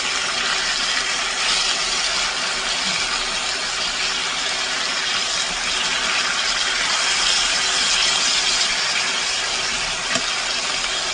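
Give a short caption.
Thin-sliced pork belly sizzling steadily in a frying pan.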